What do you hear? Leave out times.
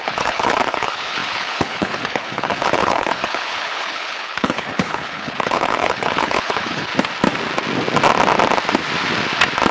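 Daytime fireworks.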